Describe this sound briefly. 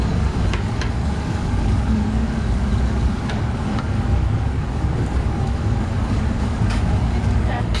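Steady low drone of a food truck kitchen's running equipment.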